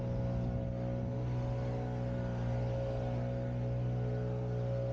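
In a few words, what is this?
leaf blower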